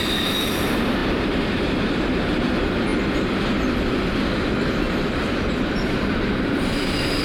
At the tracks at Hagen main station. Here standing under the openn sky. A train driving in the station and an anouncement.
soundmap d - topographic field recordings and socail ambiencs
Hagen, Germany, 20 November 2013, 11:40